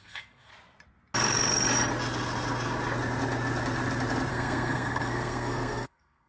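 A few light clicks, then about a second and a half in a drill press starts up and runs steadily for nearly five seconds, drilling a bolt hole through a wooden tiller handle. There is a brief high whine as it starts, and it cuts off suddenly.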